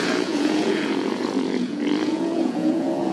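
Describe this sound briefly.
Several small motorcycle engines revving up and down, their pitch rising and falling as the bikes accelerate and ease off, with two or more engines heard at once.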